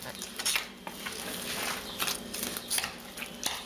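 Hand kneading soft, sticky bread dough in a plastic bowl, working melted vegetable shortening into it: a string of wet squishing strokes at irregular intervals as the fingers push and fold through the dough.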